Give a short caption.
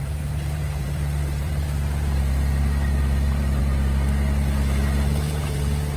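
Diesel engine of a Komatsu D20P bulldozer running steadily with a low, even drone.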